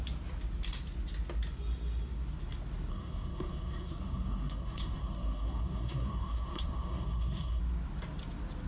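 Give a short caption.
Scattered small clicks and scrapes of hands working the plastic clips and wiring of an HP LaserJet 5200 fuser assembly.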